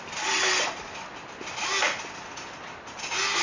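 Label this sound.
servo motor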